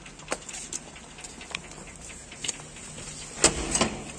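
Scattered light clicks and taps from metal door latches and doors being handled, with two louder clanks about three and a half seconds in as a metal bolt latch on a door is worked.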